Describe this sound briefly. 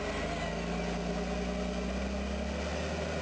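John Deere 8530 tractor's six-cylinder diesel engine running steadily while it pulls a five-shank subsoiler through the soil.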